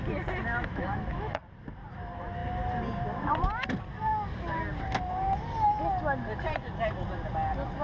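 Steady low rumble of an airliner cabin, which drops out briefly about a second in, with a high voice vocalizing without words through the middle and a few small clicks.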